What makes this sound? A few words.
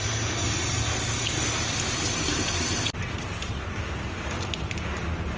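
water tap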